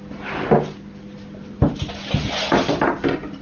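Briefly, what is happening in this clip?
Kitchen utensils knocking and scraping on a wooden cutting board and a frying pan: a long run of irregular knocks and short scrapes.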